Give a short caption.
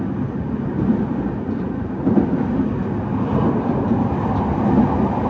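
JR East 209 series electric train running, heard from inside the car.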